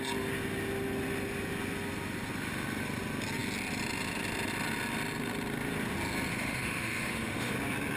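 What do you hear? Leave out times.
Engines of a pack of sport motorcycles and quad ATVs running together on the move, heard from a rider's helmet over steady rushing noise.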